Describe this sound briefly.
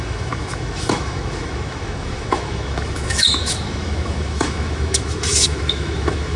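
Tennis balls struck by a racket and bouncing on a hard court.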